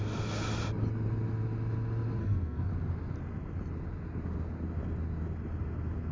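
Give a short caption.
Yamaha FJR1300's inline-four engine running under way, with steady road and wind noise at the helmet.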